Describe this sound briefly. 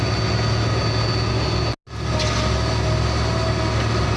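Steady idling engine drone with a strong low hum, like a heavy truck's engine, for the toy concrete pump truck.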